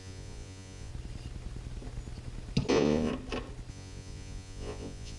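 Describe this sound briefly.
A folding pocket knife working around the rubber outer sheathing of a two-wire sensor cable: intermittent light scraping and handling clicks on a wooden workbench.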